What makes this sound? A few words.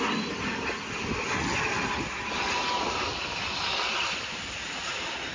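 wind noise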